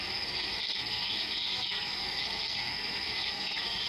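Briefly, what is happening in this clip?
Outdoor wildlife ambience.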